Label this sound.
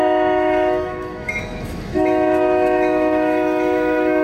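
train horn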